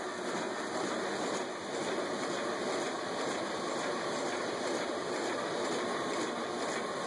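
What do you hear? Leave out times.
Web-fed printing press and its folder running at speed, printing and folding book signatures: a loud, steady mechanical din with a fast, even clatter over it.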